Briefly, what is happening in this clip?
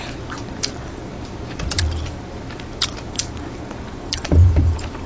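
Close-miked chewing: a woman eating with her mouth full, making many small wet mouth clicks and smacks, with a few soft low thumps.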